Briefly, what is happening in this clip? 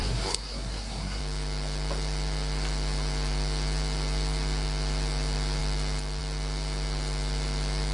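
Loud, steady electrical mains hum with a ladder of overtones, the buzz of electrical interference on the recording.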